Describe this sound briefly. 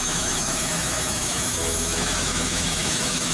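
Large vertical band saw running steadily while a bark-edged wooden slab is fed through its blade and ripped lengthwise.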